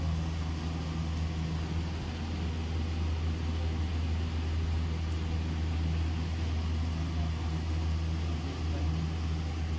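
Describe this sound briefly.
Steady low mechanical hum of a running machine, unchanging throughout.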